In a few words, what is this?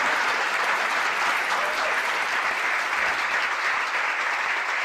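applause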